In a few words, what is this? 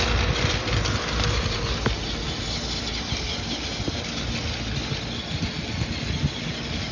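toy train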